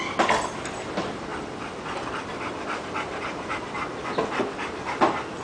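A dog panting in quick, even breaths, with a few louder sounds about half a second in and again around four and five seconds in.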